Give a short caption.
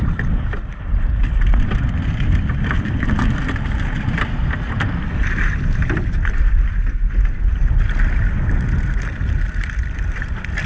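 Steady low rumble of water and wind around a small boat, with scattered sharp knocks and clicks as a crab drop net and its rope are hauled aboard and the catch is handled.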